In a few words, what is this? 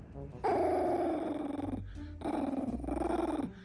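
dog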